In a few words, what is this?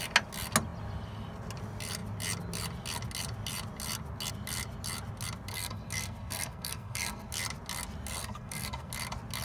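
ratchet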